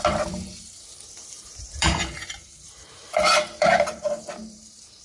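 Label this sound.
spoon and pan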